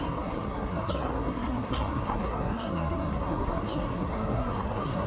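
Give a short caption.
Steady outdoor background rumble, like distant traffic.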